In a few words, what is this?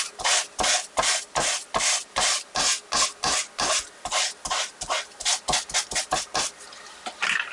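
cloth rubbing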